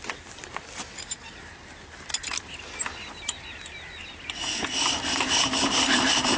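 Small clicks and scrapes of hands working on a Petter diesel engine, then, about four seconds in, a mechanical run that grows steadily louder as the engine is turned over and starts up.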